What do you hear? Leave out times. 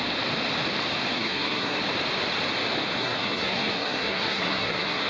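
Whitewater rapids rushing loudly over boulders, heard close up, a steady unbroken roar of water.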